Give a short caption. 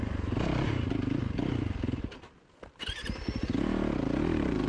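Yamaha dirt bike engine running under throttle on a woods trail, its pitch rising and falling as the rider works the throttle, with clatter from the bike over rough ground.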